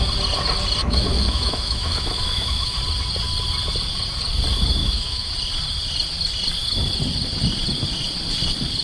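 Crickets chirring steadily over a low rumble, as in a night ambience. A sudden loud boom breaks in right at the end.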